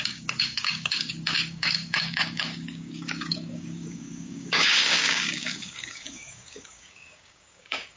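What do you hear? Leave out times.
Glass oyster-sauce bottle clinking again and again against the rim of a metal cooking pan as the sauce is shaken out.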